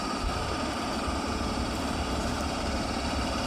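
PKP ET22 electric locomotive standing with its machinery running: a steady mechanical hum and whirr with a few faint steady tones in it.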